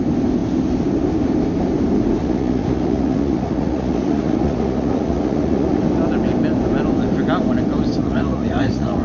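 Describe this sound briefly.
Steady ride noise of a CTA Blue Line rapid-transit train running at speed, heard inside the car: a continuous low rumble from the wheels on the rails and the running gear, swelling and easing a little.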